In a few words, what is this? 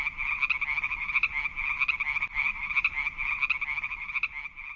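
frog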